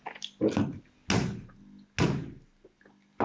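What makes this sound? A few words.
thump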